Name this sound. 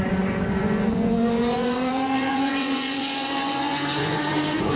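race car engine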